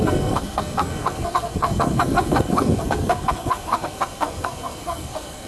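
Chickens clucking: a quick, even run of short clucks, about four a second, which tails off about four and a half seconds in.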